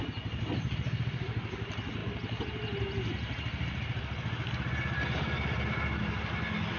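Swaraj Code mini tractor's single-cylinder diesel engine running steadily with a fast, even chugging, growing slightly louder in the second half.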